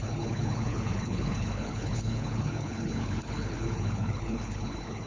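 Plastic sheet extrusion line running: a steady machine drone with a low hum and a thin, steady high-pitched tone.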